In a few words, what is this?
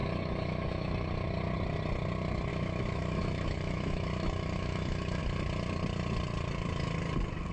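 boat engine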